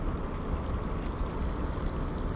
Mariánské Radčice, Tschechien - artificial pond, water inflow
near Mariánské Radčice, ever changing landscape, water inflow into a little artificial pond, night ambience near brown coal mine (Sony PCM D50, Primo EM172)
Mariánské Radčice, Czechia, September 2017